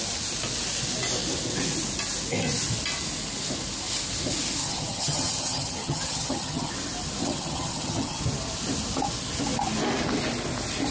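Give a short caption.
Tomato slices sizzling in oil on a hot flat metal griddle, a steady hiss, with a metal spoon scraping and tapping the pan now and then as they are turned.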